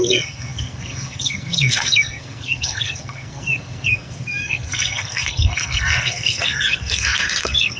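Small birds chirping in short, scattered calls, with a few faint sharp clicks in the second half.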